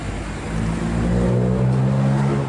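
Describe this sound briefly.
Road traffic: a steady mix of vehicle engines and road noise.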